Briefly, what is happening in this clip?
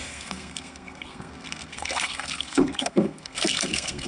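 Splashing and knocking as an oyster toadfish is reeled up beside a small boat, clamped with a lip-grip tool and lifted out of the water. A faint steady low hum runs underneath.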